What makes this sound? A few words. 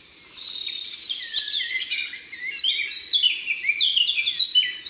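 birds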